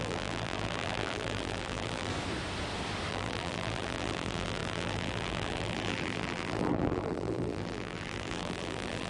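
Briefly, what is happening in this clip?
Loud, steady rush of freefall airflow buffeting the microphone during wingsuit flight.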